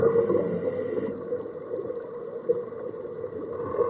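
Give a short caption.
Underwater recording of scuba breathing through a regulator.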